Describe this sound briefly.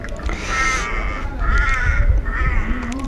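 Crows cawing in short calls.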